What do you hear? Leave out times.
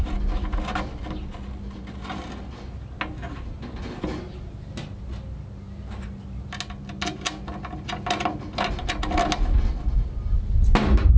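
Hand-work on a stainless steel portable charcoal grill: scattered clinks, taps and scrapes of metal parts, bolts and a screwdriver against the thin stainless sheet metal, over a steady low rumble.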